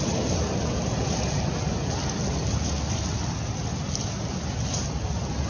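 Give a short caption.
Steady outdoor rumble and hiss, typical of wind buffeting the microphone, with no clear animal calls.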